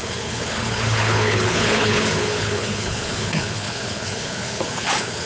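A motor vehicle engine swells up and fades away about a second in, over a steady low hum. Two short sharp knocks follow, one about three seconds in and one about five seconds in.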